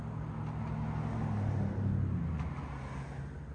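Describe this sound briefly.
City road traffic: a steady low rumble of passing vehicles.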